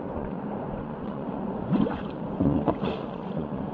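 Steady rush of flowing river water, with two short louder sounds about two and three seconds in.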